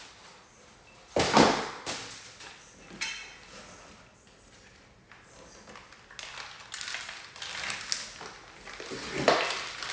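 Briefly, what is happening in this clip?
Cardboard and plastic packaging being handled: an inner carton and packing pieces sliding and scraping against cardboard and foam, a plastic bag rustling, with occasional knocks, in irregular bursts.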